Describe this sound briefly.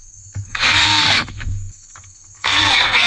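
Cordless drill working into a wooden 2x4: three runs of the motor, each whining up in pitch and dropping back, the last one in short stop-start pulses. A low hum runs underneath.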